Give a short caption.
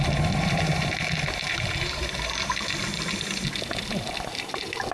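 Scuba regulator exhalation bubbles heard underwater through a camera housing.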